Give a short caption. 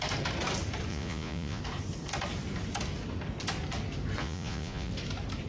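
Carrom board in play.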